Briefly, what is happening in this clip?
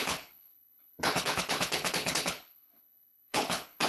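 Pneumatic upholstery staple gun firing staples through fabric into a wooden chair frame: sharp shots in quick groups of two to four.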